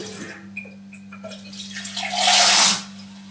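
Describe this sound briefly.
Kitchen cold tap running into the sink in short gushes. The tap is being run so the water tastes fresh before drinking.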